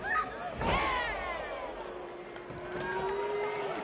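A heavy thud of a wrestler hitting the ring canvas about a second in, followed by arena crowd voices shouting, with one long held yell near the end.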